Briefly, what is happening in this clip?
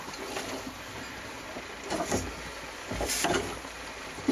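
Small steam engine running, with a steady hiss of steam.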